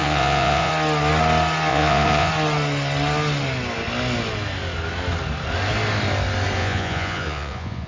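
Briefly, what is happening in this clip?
Honda Shine motorcycle's single-cylinder engine revved hard several times.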